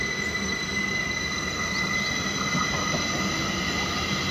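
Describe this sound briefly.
Distant electric multiple unit approaching a station: a steady high-pitched whine over a low rumble, slowly growing louder.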